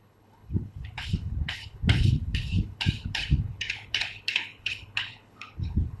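A metal spoon scraping soft white yogurt sweet off a leaf-shaped plate in short, quick strokes, about three a second. The strokes start about a second in and stop near the end.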